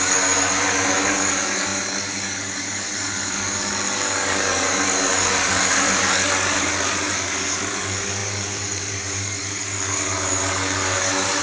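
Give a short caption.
Large agricultural spray multirotor drone flying on a test flight after repair of a failed ESC: its motors and propellers give a steady hum with a high whine on top.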